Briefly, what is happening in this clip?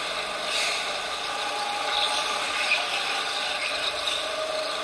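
Racing kart at speed, heard from a camera mounted on the kart: a motor whine that rises and falls as the kart brakes and accelerates through corners, with rattling from the chassis. A few sharp knocks.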